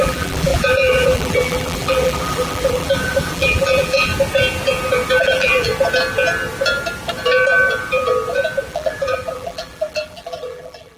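Cowbells clanking irregularly, many uneven strikes ringing on together, fading out near the end.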